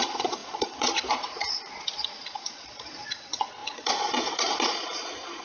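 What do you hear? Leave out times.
Computer mouse clicking irregularly, single clicks and quick clusters of several.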